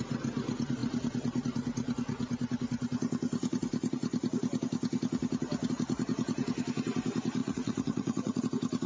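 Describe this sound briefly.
Carbureted Kawasaki Ninja 250 parallel-twin idling through a short aftermarket GP-style slip-on exhaust with the dB killer still fitted: a steady, fast, even exhaust pulse.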